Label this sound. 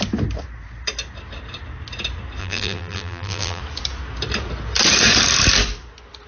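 impact wrench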